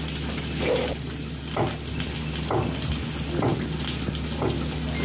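Sliced onions sizzling steadily in hot coconut oil in a clay pot, with a short knock about once a second from a knife cutting a tomato on a cutting board.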